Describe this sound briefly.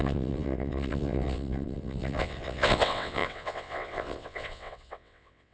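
Airflow rushing over the microphone of a hang glider on final approach.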